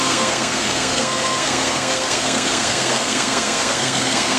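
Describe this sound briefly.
Small waterfall pouring steadily into a pool: a loud, even rush of falling water.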